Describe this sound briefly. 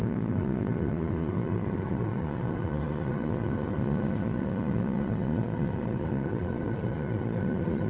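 Cabin noise of a Boeing 737 airliner held stationary on the ground with its jet engines idling: a steady drone with a few constant tones, unchanging throughout.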